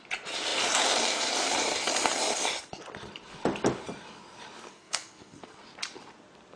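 A person slurping ramen broth from a bowl held to the mouth for about two seconds, then chewing, with a few light clicks.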